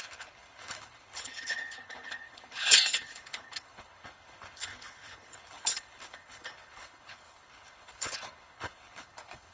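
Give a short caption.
Scattered knocks and metallic clinks as wooden packing pieces are fitted against adjustable steel props in a stone-wall window opening.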